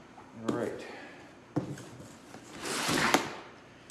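A brief murmur of voice and a single sharp knock, then a rustle of cloth that swells and fades as a utility knife is drawn out from a pocket, ending in a sharp click.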